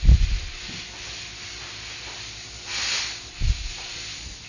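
Handling noise as a wooden pumping handle is fitted back onto an air-powered dart projector's barrel: a dull low knock right at the start, a brief rustle about three seconds in, then a second dull knock.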